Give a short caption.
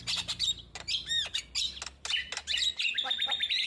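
Javan myna singing nonstop: a fast stream of clicks, chatters, squawks and short whistled notes.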